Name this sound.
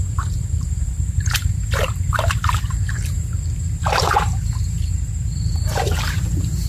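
water splashing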